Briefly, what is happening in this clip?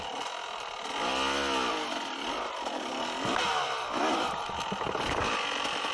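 Yamaha YZ250X's single-cylinder two-stroke engine revving up and down over and over, its pitch rising and falling in repeated swells, with a few sharp knocks in between.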